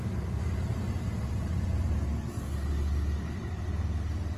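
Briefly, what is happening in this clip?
A diesel-hauled freight train passing over a steel girder bridge: a steady, heavy low rumble of locomotives and rolling freight cars that carries on without a break.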